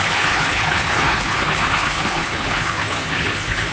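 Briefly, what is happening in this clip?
A golden retriever eating dry kibble from a plastic bowl, with faint crunches and clicks, over a steady sizzling hiss of food frying.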